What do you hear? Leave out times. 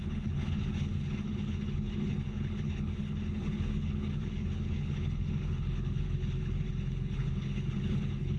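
Motorcycle engine running steadily at highway cruising speed, with wind rushing over the bike-mounted microphone.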